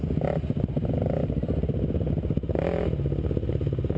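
Dirt bike engine running at low trail speed, heard from the rider's own bike, with its revs wavering a little and dipping briefly near the end.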